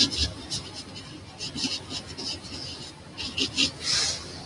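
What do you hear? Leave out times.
Oil-painting brush strokes: a bristle brush dabbing and rubbing paint onto canvas in runs of short scratchy strokes.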